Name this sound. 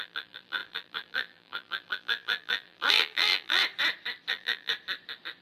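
duck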